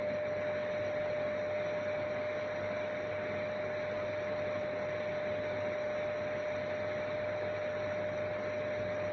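A steady, even hiss with a constant high-pitched hum through it, no drops, gusts or changes.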